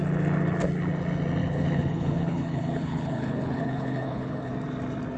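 An engine running steadily nearby, a low, even hum, with one light click about a second in.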